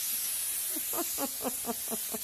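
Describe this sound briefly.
Aerosol can of party snow spray hissing in one long continuous spray.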